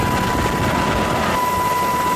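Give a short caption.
Steady engine and wind noise from the aircraft filming from the air, with a constant high whine running through it.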